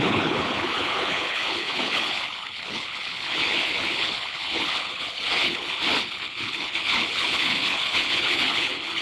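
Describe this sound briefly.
Fertilizer poured from a sack into a blue plastic drum.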